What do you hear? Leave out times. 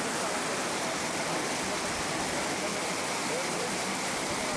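Water from a brimming irrigation tank rushing against and over its embankment, a loud steady hiss.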